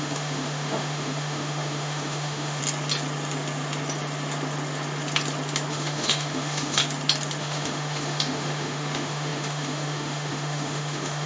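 Chakri deep-frying in hot oil in a steel kadai: a steady sizzle with scattered sharp crackles and pops, thickest in the middle as the pieces are turned over with a slotted spoon. The chakri are early in their frying and still bubbling hard.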